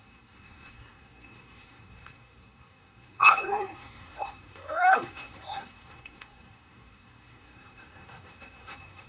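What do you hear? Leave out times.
Dog whining.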